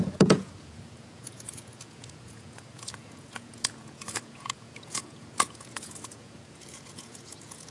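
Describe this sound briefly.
Unhooking a northern pike by hand.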